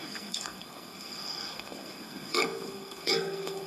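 Metal fork clinking against a dish three times in the second half, each clink leaving a short ring, with a fainter tap about half a second in.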